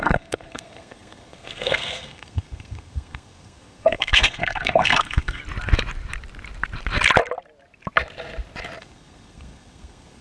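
Ditch water sloshing and gurgling against a submerged GoPro, with knocks and scrapes on the camera, in louder bursts about three and a half and six and a half seconds in.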